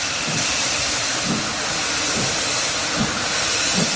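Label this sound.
steam locomotive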